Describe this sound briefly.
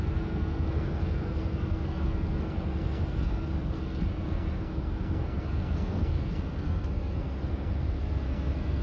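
Alexander Dennis Enviro400 double-decker bus on the move: a steady engine drone over a low road rumble.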